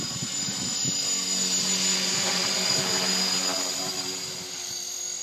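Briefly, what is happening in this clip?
HK450 PRO electric RC helicopter with an Align 430L motor, running at 72% throttle, flying overhead.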